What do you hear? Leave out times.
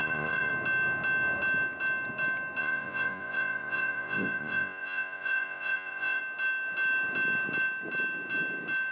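A grade-crossing warning bell rings on and on at a steady, rapid rhythm.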